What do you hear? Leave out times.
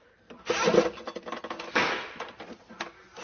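Cordless drill running in several short bursts, its bit grinding into the sheet-metal firewall through a bracket, with a motor whine over a rasping noise and pauses between bursts.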